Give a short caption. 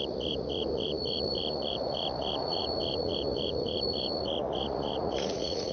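Night insects chirping.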